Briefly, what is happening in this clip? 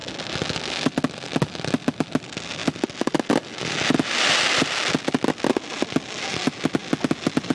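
Fireworks finale: many shells bursting in rapid, overlapping succession, a continuous barrage of sharp bangs and crackles.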